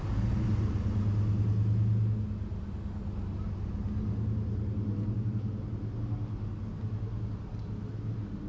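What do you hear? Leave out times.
Street traffic: cars driving past at low speed over a steady low rumble.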